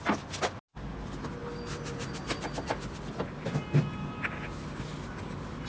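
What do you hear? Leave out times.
Slime being worked by hand: faint, scattered sticky clicks and crackles as it is squeezed and stretched.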